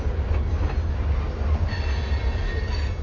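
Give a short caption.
Cascade and Columbia River Railroad freight train rolling by, its steel wheels squealing in repeated short spells over a steady low rumble.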